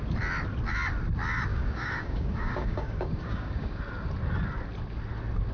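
A crow cawing four times, about half a second apart, followed by a few short sharp clicks, over a steady low rumble.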